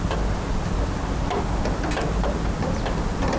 Wolbrom, Polska - Melting snow
Melting snow, handy recorder zoom h4n